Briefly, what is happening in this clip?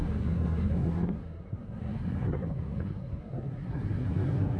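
Isuzu dump truck's diesel engine heard from inside the cab as the truck drives along.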